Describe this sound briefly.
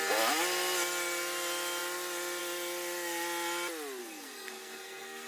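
Portable band sawmill's gas engine running and sawing through a red pine log. The engine speeds up and slows down several times.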